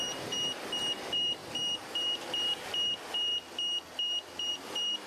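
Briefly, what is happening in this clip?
Semi-truck's diesel engine running and changing pitch as it backs up.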